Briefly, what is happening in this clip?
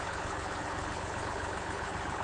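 Massey Ferguson 35 tractor engine idling steadily.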